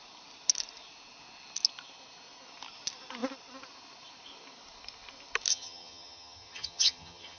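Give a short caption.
Sharp, isolated wet clicks and squelches as fingers pick beads out of an opened freshwater mussel's flesh and the beads click together in the palm.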